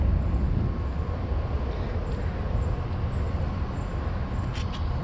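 Steady low rumble of outdoor background noise, with two quick clicks near the end.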